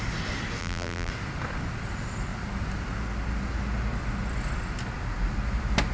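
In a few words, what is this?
hand tools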